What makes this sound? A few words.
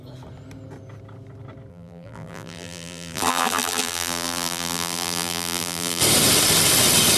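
car engine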